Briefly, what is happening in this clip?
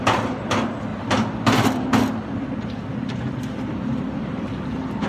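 Quarter-scale ride-on miniature train running along its track: a steady mechanical hum from the train's drive.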